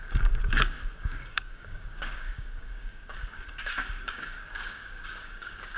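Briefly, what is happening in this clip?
Inline skate wheels rolling on plastic sport-court tiles, a steady whir heard close up from a helmet camera.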